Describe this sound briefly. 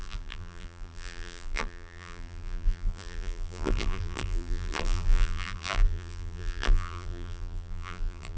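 Long-handled shovel digging into dry, stony soil.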